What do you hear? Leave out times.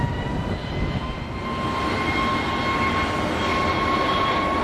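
Airbus A321neo's CFM LEAP-1A turbofan engines spooling up to takeoff thrust.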